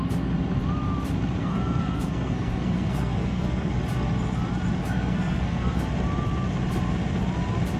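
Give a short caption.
Crawler bulldozer at work, its diesel engine running steadily at a constant pitch.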